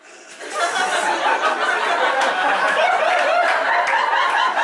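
Audience laughing, the laughter building about a second in and holding as a dense crowd of laughs.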